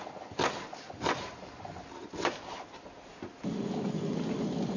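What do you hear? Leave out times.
Kitchen knife chopping onion on a wooden cutting board.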